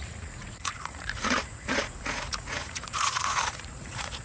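A person biting into and chewing a crispy fried chicken wing: a series of crunches, the loudest about three seconds in.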